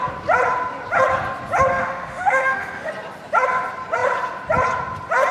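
Belgian Malinois barking steadily at a helper hidden in the protection blind, the IPO hold-and-bark: the dog guards him with continuous barking instead of biting. The barks are evenly paced, about two a second.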